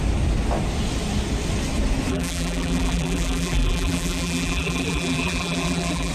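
Trolleybus passing close by on a city street over steady traffic rumble, with a steady high whine coming in about halfway through as it goes past.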